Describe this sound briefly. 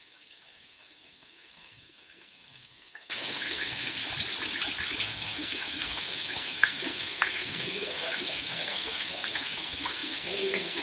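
Small waterfall splashing down stepped rock ledges into a pool: a steady hiss of falling water.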